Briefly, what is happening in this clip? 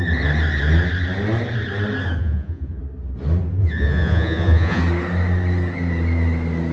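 Honda Civic's engine revving hard while its front tyres spin and squeal on a concrete floor, in several runs with short breaks between them.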